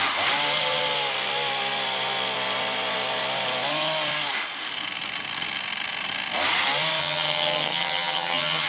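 Chainsaw running at high revs as it plunges into spruce timber to cut a gate mortise. The engine note sags and drops back about halfway through, then comes back up strongly. It cuts off suddenly near the end.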